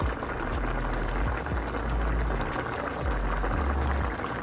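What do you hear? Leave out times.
Chicken stew simmering in an open pan, a steady dense bubbling and crackling, with a low rumble that comes and goes underneath.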